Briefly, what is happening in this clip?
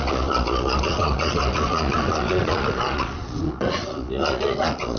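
Scissors cutting through fabric.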